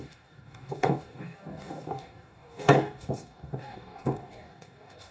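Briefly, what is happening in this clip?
Metal couscoussier steamer basket knocking and clunking against its pot as steamed vermicelli is tipped in and tossed by hand, with soft rustling of the noodles between the knocks.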